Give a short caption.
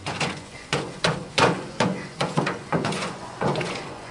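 Metal poker knocking and raking through burning charcoal in a steel drum grill.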